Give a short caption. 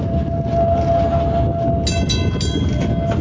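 Kenosha PCC streetcar running along its rails, heard from an open side window: a loud, continuous low rumble with a steady whine that fades in and out.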